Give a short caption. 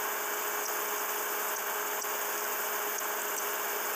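Steady microphone hiss with a faint electrical hum, broken by a few faint, short clicks scattered through.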